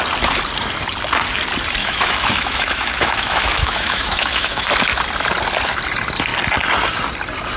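Footsteps crunching on a rocky gravel trail at a walking pace, about one step a second, over a steady rushing hiss; the sound fades out near the end.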